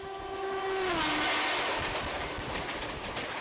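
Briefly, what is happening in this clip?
A passing train's horn held as one long steady blast.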